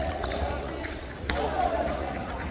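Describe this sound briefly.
Badminton play in an indoor hall: rackets striking a shuttlecock with sharp cracks and feet thudding on the wooden court, a few short shoe squeaks, over steady voices of players in the hall.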